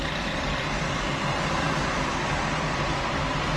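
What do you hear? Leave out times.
City street traffic heard from a moving vehicle.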